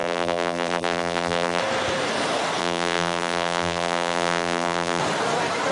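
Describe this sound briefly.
O gauge model train, a streamlined steam locomotive and passenger cars, rolling past on three-rail track with a steady rumble of wheels. Crowd chatter sits behind it.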